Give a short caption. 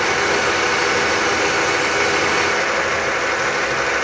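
Inverter-driven lathe spindle running steadily as a carbide insert turns a metal workpiece: a continuous machine whine of many steady tones over a noisy hiss.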